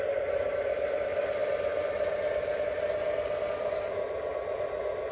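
Two Lionel O-gauge diesel locomotives running slowly on three-rail track, giving a steady mechanical running noise of motors and wheels as they pull off together.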